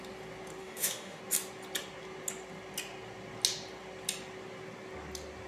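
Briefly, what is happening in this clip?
Close mouth sounds of someone eating by hand.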